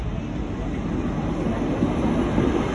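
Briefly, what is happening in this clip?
A passing train rumbling at a level crossing, getting louder.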